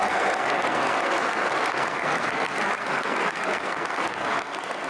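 Audience applauding: dense, steady clapping from many hands that thins and fades out near the end.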